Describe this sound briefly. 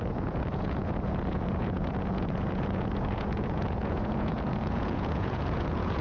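Infiniti G37S's 3.7-litre V6 running on the move under heavy wind and road rumble buffeting the camera's microphone, a steady loud din.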